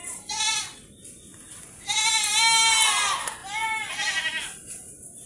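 Goats bleating: high-pitched, wavering bleats, with two short calls at the start, a long one about two seconds in and a shorter one around four seconds.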